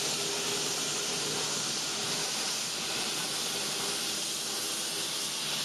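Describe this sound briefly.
Four-engine Airbus A340 airliner's jet engines running at taxi power as it rolls past: a steady rushing hiss with a faint hum whose pitch wavers, easing slightly in loudness in the latter part.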